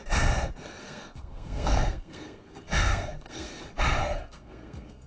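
A person's heavy breathing close to the microphone: four loud, noisy breaths about a second apart, the panting of someone out of breath from exertion.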